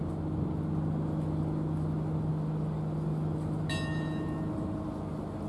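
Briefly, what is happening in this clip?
Ship's machinery at the quay running with a steady low hum.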